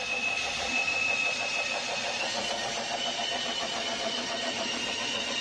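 Cordless drill running steadily, driving the threaded screw of a race-car lift stand, with a constant whine that steps up in pitch about two seconds in.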